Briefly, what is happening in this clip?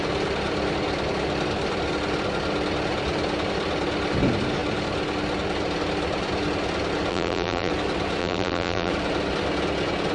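Scania R tipper truck's diesel engine running steadily while the hydraulic tipper body is raised.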